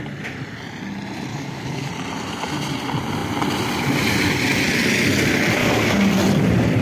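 A motor vehicle passing close by, growing steadily louder to a peak about five and a half seconds in, then fading.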